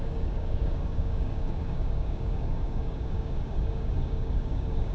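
Steady in-cab drone of a Freightliner Cascadia semi-truck cruising at about 65 mph in 12th gear on its automated transmission: engine and road rumble with a faint steady hum over it.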